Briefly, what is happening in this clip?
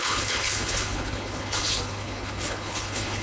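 Knife cutting through the crisp crust of a baked pizza on a parchment-lined metal baking tray.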